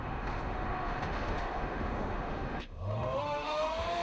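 Wind and road noise on a moving small motorbike's handlebar camera. About three seconds in, the noise drops away and a drawn-out, rising pitched sound takes over as the riders come together.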